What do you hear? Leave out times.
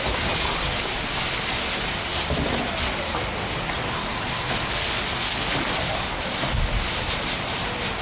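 Lambs running and skipping over straw bedding: a steady crackly rustle of straw underfoot.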